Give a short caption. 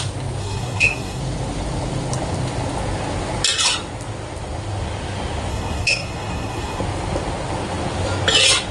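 Metal spatula scraping and scooping fried rice vermicelli out of a wok onto a plate.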